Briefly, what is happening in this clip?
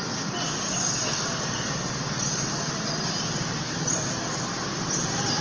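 Outdoor forest ambience.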